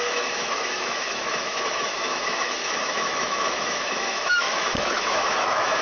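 Steady engine and road noise of a moving vehicle, heard from inside the cab, with a short high chirp about four and a half seconds in, followed by a low knock.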